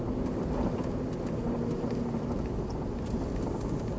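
A vehicle driving: steady engine and road rumble with a faint hum, and a few light rattles.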